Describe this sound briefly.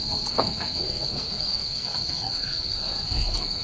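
Steady, high-pitched continuous trill of a cricket, with faint scattered taps.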